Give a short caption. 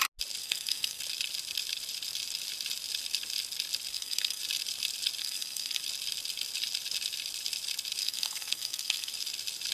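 Underwater ambience: a dense, steady crackle and hiss of snapping shrimp and moving water, made of countless tiny clicks.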